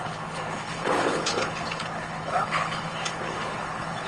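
A sharp metallic clank about a second in, followed by a brief rattle of smaller knocks, as a steel wheelbarrow is taken up and moved. A low steady hum and a few faint distant voice fragments lie underneath.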